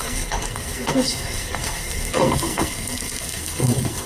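Mashed potato sizzling as it fries in a non-stick pan, with a metal spatula scraping and knocking against the pan now and then; the loudest knock comes about two seconds in.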